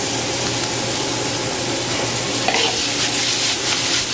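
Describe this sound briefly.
Chicken and peppers sizzling steadily in a skillet of marinara sauce.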